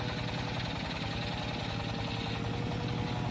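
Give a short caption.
Engine-driven circular sawmill running, its large blade ripping timber. A steady machine drone and whine whose pitch sags briefly and recovers several times as the blade takes the load of the cut.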